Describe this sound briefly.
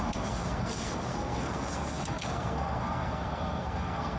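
Steady low rumble of motorway traffic, with a few faint clicks.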